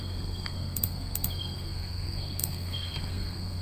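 Crickets trilling steadily, a high continuous pulsing tone with a second chirp coming and going, over a low electrical hum. A few short sharp clicks come about a second in and again near two and a half seconds.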